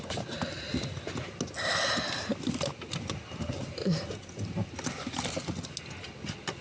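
Irregular light clicks and knocks from hands handling parts under a car seat, with a short rustle about one and a half seconds in.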